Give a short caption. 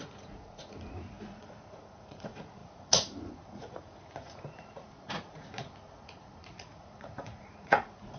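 Plastic K'nex pieces clicking and tapping as they are handled and snapped onto a model on a wooden table: irregular small clicks.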